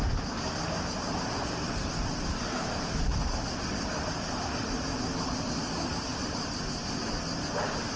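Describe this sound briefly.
Steady wind noise on the microphone.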